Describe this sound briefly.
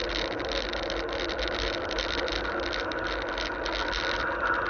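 Steady riding noise on a bicycle-mounted camera's microphone: low wind rumble and tyre-on-road noise, with a constant hum running under it.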